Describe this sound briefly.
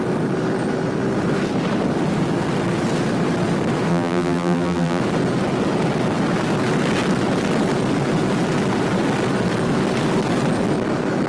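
Motorcycle engine running steadily at cruising speed, heard over heavy rushing noise from the ride.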